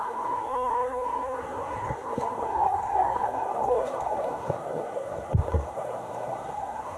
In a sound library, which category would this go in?
Soundscapes > Urban